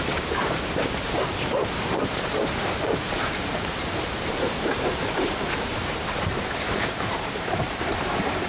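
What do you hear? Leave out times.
Soft, irregular crunches, knocks and rustles of someone moving about and handling heavy tarp door curtains.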